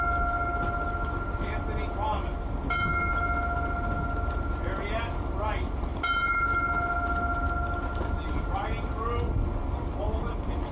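Ship's bell struck three times, a little over three seconds apart, each stroke ringing a clear tone that fades over a second or two: a bell tolled at a memorial for crew lost at sea.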